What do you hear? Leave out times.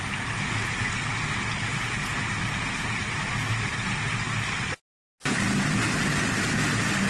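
Water rushing steadily over a concrete weir, an even roar of falling and churning water.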